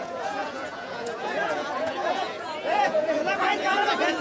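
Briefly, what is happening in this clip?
A dense crowd of many people talking and calling out over one another, with brief louder surges of voices.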